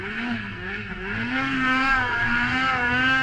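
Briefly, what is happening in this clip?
2013 Polaris Pro RMK snowmobile's two-stroke engine ridden through deep snow.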